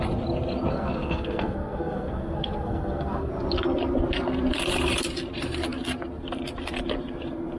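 Gear being handled in a backpack on rocks: scattered small clicks, taps and fabric rustles, with a brief zip-like rasp about four and a half seconds in. A steady low hum runs underneath.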